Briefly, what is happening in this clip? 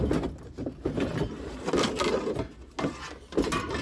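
Repeated thuds, knocks and clattering, as of objects being handled and moved about.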